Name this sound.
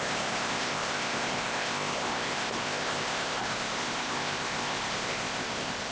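waterfall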